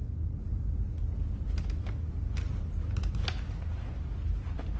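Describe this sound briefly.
Low steady rumble of room tone with scattered small clicks and ticks.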